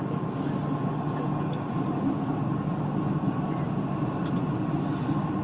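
Dubai Metro train running between stations, heard inside the carriage: a steady low rumble with a thin, steady high tone above it.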